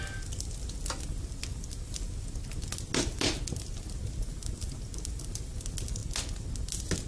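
Wood fire crackling: a quiet, steady low rumble with scattered sharp pops, the loudest a close pair about three seconds in.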